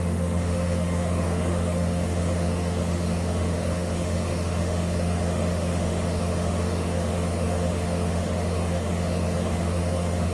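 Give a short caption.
Compact tracked skid-steer loader's diesel engine running at a steady, even speed, a constant drone with no revving.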